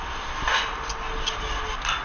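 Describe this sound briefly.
Scattered light metallic clicks and clinks of hands and hardware against a billboard's steel frame and catwalk, over a steady low rumble of wind on the camera's microphone.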